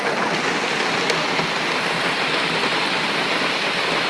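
Summer downpour falling steadily, an even hiss of rain heard from inside a car through its open door.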